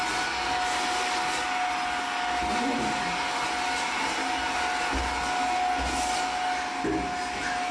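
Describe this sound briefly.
Vacuum cleaner running steadily: a constant high motor hum over a rush of air.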